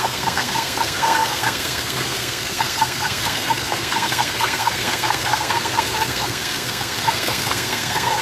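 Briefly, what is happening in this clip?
Metal wire whisk beating a thick cheese sauce in a saucepan, quick repeated wet slapping strokes as grated cheese is worked into a béchamel to melt it. A steady hiss of frying runs underneath.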